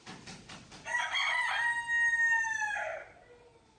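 A rooster crowing at night: a quick flurry of about five wing flaps, then one long crow that falls slightly in pitch as it ends.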